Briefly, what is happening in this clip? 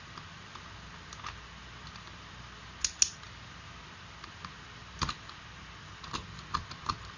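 Small sharp clicks of metal parts as the gearbox of a disassembled 16 V cordless drill is fitted back together by hand.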